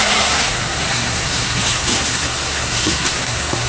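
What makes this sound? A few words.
machinery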